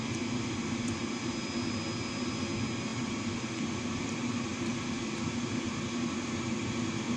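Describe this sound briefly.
Steady, unchanging machine hum and hiss, made of several held tones.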